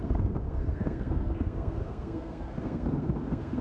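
Distant aerial fireworks shells going off, a continuous low rumble of booms with a few sharp cracks, under wind buffeting the microphone.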